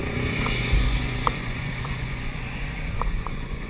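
Motorcycle engine running steadily at low revs as the bike moves off, with a few light ticks over it.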